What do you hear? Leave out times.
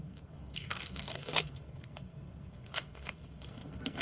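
Masking tape being handled and torn off its roll: faint scattered clicks of handling.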